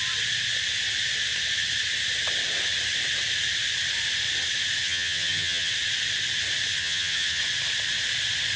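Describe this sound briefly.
Dense, steady chorus of insects, an unbroken high-pitched hiss, over a low steady hum.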